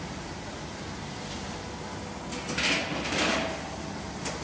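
A metal baking tray is slid into a commercial deck oven: two scraping slides, a little before three seconds in and around three and a half seconds, then a sharp metal clank near the end. A steady drone of bakery equipment runs underneath.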